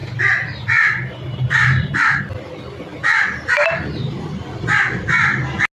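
Repeated short bird calls, about eight of them, often in pairs, over a faint low hum. A sharp click comes a little after three and a half seconds in, and the sound stops suddenly near the end.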